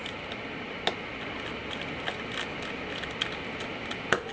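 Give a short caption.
Small metallic clicks and taps of a precision screwdriver driving the hinge screws into a laptop chassis, irregular throughout.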